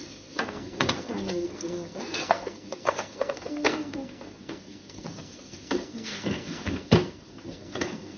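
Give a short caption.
Plastic packets rustling and crinkling, with irregular knocks and clinks as jars, boxes and containers are picked up and shifted on a fridge shelf.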